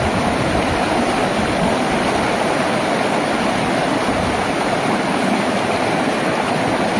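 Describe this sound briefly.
Shallow mountain stream rushing steadily over bare rock slabs.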